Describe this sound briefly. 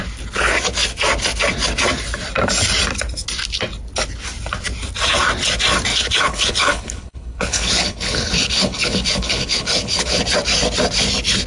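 A chisel and a small block plane shaving the rim of a bent wooden kayak cockpit hoop: a long run of quick, repeated scraping strokes with short pauses between bursts.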